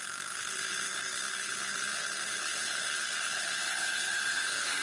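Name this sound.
nitro engine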